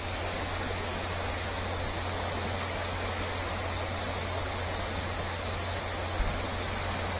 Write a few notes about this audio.
The sound of water, Cicadas sound, The weather is very hot